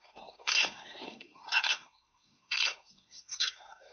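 Knife blade shaving a blue PVC pipe fitting, three sharp scraping strokes about a second apart, then a couple of fainter ones near the end.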